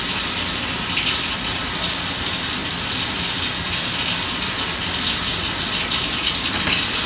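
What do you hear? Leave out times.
Mushrooms and garlic sizzling in a skillet: a steady frying hiss.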